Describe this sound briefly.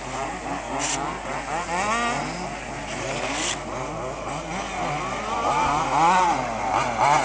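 Several 1/5-scale off-road RC buggies racing, their small two-stroke petrol engines revving up and falling back again and again, overlapping.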